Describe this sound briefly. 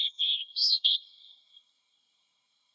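Oriental magpie-robin singing.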